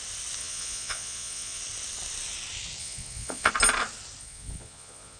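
Butter cubes sizzling as they hit a very hot frying pan of seared beef fillet steaks, a steady high hiss that fades after about three seconds. A couple of brief, sharper sounds come about three and a half seconds in.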